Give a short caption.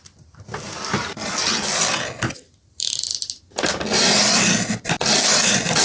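Blue waterproof P240 sandpaper rubbing and scraping as sheets are handled, in a series of separate hissing bursts broken by abrupt silent gaps.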